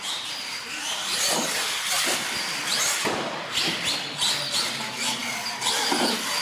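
R/C monster truck driving hard across a concrete floor: its motor and drivetrain whine, rising and falling in pitch as the throttle is worked, over hissing tyre noise.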